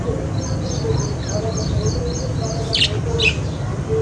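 Small birds chirping: a quick run of high chirps, about five a second, then two louder, sharper calls about three seconds in.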